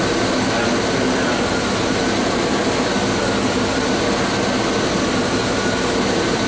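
Chevy Tahoe's 5.7 L small-block V8 idling steadily under the open hood.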